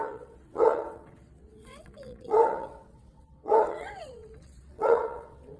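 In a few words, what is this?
dog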